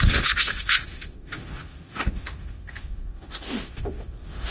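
Handling noise from gloved hands and a jacket working around the engine's belt and pulleys: a quick run of sharp rustles and scrapes in the first second, then a few faint ticks and scrapes.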